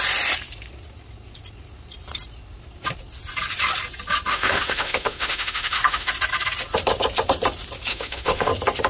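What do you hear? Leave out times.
Water spraying from a hose nozzle onto a hand-held metal brake caliper bracket, rinsing off degreaser, with stretches of a stiff nylon brush scrubbing the part.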